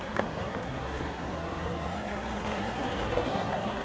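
Alstom Citadis 302 tram standing at a stop, its onboard equipment humming steadily, with a single short click about half a second in.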